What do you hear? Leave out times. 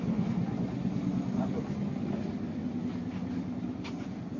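A motor vehicle engine running steadily at a low, even pitch and slowly growing fainter.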